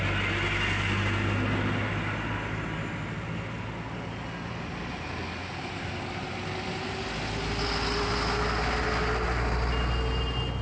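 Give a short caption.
Diesel engines of a bus, trucks and cars turning through a hairpin bend, with a steady rumble throughout.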